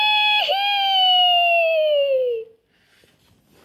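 A person's high-pitched voice holding one long cry, with a brief catch just over half a second in, then gliding slowly down in pitch for about two more seconds before stopping abruptly.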